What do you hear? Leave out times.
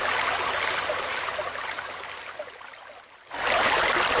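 Running water of a shallow gravel-bed brook, a rushing hiss that comes in several stretches, each starting abruptly and fading away.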